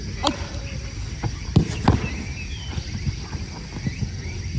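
Three sharp thumps of a football being struck during goalkeeper training. One comes about half a second in, then a quick pair about a third of a second apart near two seconds, the first of the pair the loudest.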